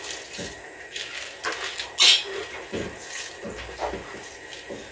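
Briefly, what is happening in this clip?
Dry rice pouring from a plastic bowl into a pot of broth, a spatula scraping and tapping the bowl to push out the grains, with light pattering and scattered clicks.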